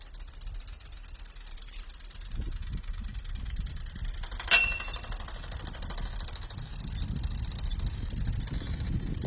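Bicycle rolling over rough grassy ground, a low rumble with wind on the microphone that grows louder about two and a half seconds in. Two sharp metallic clanks with a brief ringing note come from the bike jolting over bumps, about four and a half seconds in and again near the end.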